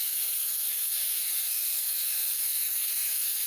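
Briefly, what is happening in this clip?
Nitrogen blasting through AC refrigerant lines from a blow gun with a rubber tip pressed into the line, purging them to clear a suspected restriction.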